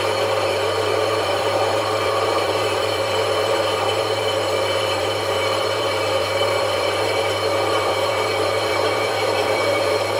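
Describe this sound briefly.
Horizontal metal-cutting bandsaw running steadily, its blade cutting through a steel bar, over a constant motor hum.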